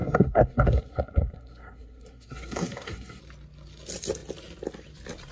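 Handling noise: a quick run of loud knocks and crunches in the first second and a half as the chainsaw and camera are moved about, then quieter rustling and small clicks.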